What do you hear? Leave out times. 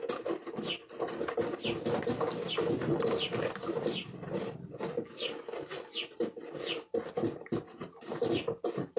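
A stick stirring thick limewash (lime mixed with nopal water) in a galvanized metal bucket: rapid, irregular scraping and knocking against the bucket's sides and bottom.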